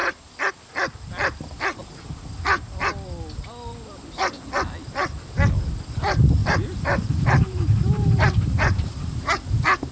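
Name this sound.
puppy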